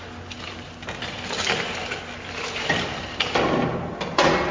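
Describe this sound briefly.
Irregular knocks, clunks and scraping from metal truck-bumper parts and hardware being handled and fitted by hand at the back of a pickup, over a steady low hum.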